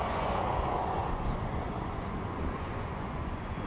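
Steady city road-traffic noise picked up by a camera on a moving bicycle, with wind rumbling on the microphone.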